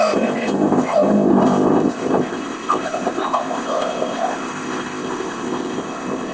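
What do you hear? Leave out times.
City road traffic running.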